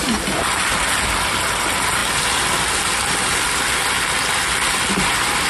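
Beef, bean sprouts and garlic chives sizzling in a frying pan as they are stir-fried with chopsticks; a steady frying hiss.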